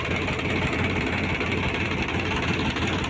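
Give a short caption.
Sonalika RX 50 tractor's three-cylinder diesel engine idling steadily, heard close to the engine block.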